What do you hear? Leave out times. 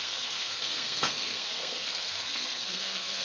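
Oil sizzling steadily in a pan as food fries, with a few small pops here and there.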